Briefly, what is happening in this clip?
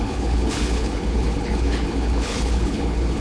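Steady roar of a gas wok burner under a wok of boiling water, with a few soft splashes and taps as pieces of pla khang catfish are dropped in to blanch.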